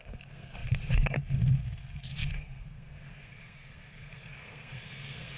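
Rushing air and buffeting on a BASE jumper's camera just after leaving a bridge, as the parachute opens: a burst of loud flapping and knocks about a second in, a shorter one near two and a half seconds, then a steady rush of air under the open canopy.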